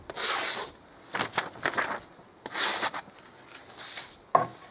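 Handling noise from the camera being gripped and adjusted close to its microphone: three scratchy rubbing bursts, then two sharp clicks near the end.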